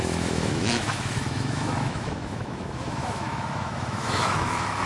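Motorcycle engine running as a bike rides on a dirt track, its pitch shifting now and then rather than holding steady.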